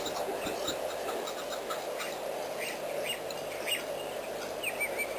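Outdoor ambience picked up by a wildlife webcam microphone: a steady hum with small birds chirping over it in short high calls, and a wavering, warbling call near the end.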